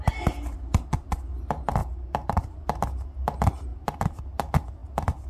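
Fingers tapping on a yellow plastic ball: quick, irregular sharp taps, several a second.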